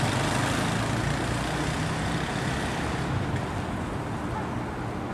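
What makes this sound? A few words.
traffic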